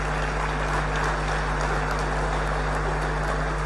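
A pause in the speech: steady, quiet room noise of a large hall picked up by the podium microphone, with a faint low electrical hum.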